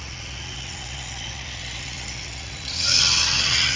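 A steady, low engine drone. About two and a half seconds in, a louder rushing noise rises over it.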